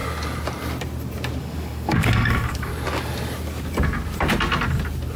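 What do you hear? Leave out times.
A steady low hum under scattered small clicks and rustles.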